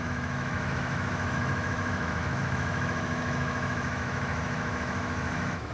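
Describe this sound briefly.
Inboard engine of a small fishing caique running steadily under way, a continuous low hum with a constant pitch.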